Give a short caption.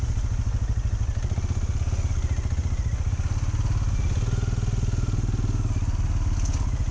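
Benelli Imperiale 400's single-cylinder engine running at low speed with a steady, even beat of firing pulses as the bike creeps along in slow traffic.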